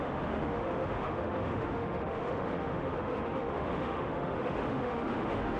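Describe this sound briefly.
Vintage metro train running at speed through the tunnel, heard from inside the carriage: a loud, steady rumble of wheels on rails with a faint steady whine.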